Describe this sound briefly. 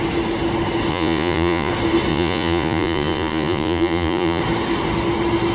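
Boeing 747 freighter's four jet engines running at taxi power.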